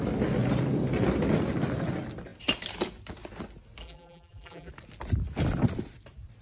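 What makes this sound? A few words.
suitcase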